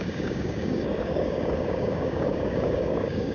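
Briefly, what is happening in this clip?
Broccoli and cauliflower sizzling steadily in a hot Jetboil Genesis skillet of chicken drippings and pasta water.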